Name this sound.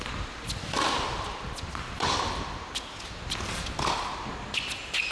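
tennis ball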